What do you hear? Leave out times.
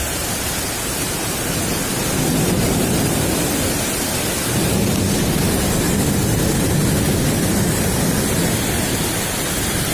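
Thunder rumbling over a steady hiss of rain.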